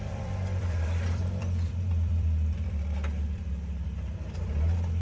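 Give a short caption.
Off-road vehicle engine revving up and down as it crawls over rocks.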